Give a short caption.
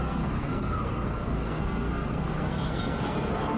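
Motorcycle engine running in city traffic, its pitch drifting up and down with speed, over steady road and wind noise.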